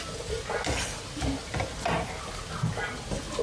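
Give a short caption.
Chicken, onion and tomato filling sizzling in a frying pan while a wooden spatula stirs it, with frequent scrapes and taps of the spatula against the pan.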